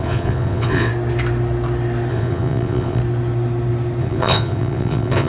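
Steady low room hum with a few faint taps, and one sharp clink of a hard object, about four and a half seconds in.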